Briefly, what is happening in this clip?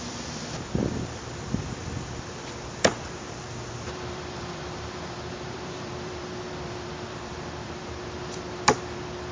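Thrown double-bit axe striking a wooden log target.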